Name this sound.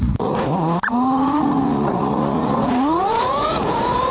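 motorcycle engine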